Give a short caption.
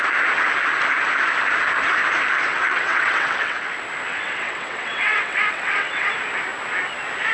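A large flock of ducks calling.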